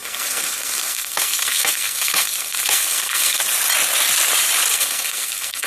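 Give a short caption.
Machete blade chopping into and prying at a hard, dry earth mound.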